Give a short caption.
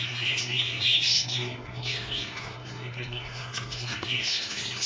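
A room full of small cage birds chirping and squawking continuously, with many overlapping short high calls.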